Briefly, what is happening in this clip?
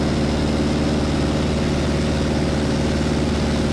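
Light aircraft's engine and propeller droning steadily in cruise, heard from inside the cockpit. The pitch holds even throughout with no change in power.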